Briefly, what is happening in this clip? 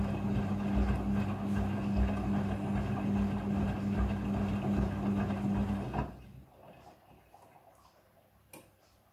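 Midea front-loading washing machine tumbling a wet blanket during the rinse.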